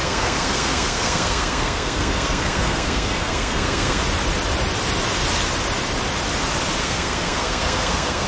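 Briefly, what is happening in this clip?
Ocean surf washing steadily against a rocky shore.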